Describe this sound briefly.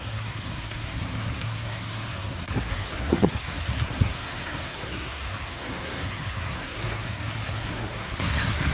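Steady rain falling on standing flood water, with a low rumble of wind on the microphone.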